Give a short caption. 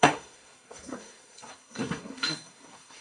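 Kitchen objects being handled: a run of knocks and clattering.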